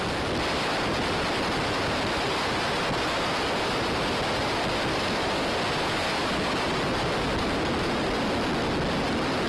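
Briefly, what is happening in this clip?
Edge Marine Velocity LS 21-foot jet boat running at speed, heard from on board: a steady, loud rush of wind on the microphone and water against the hull, with the engine and jet drive underneath and no clear engine tone.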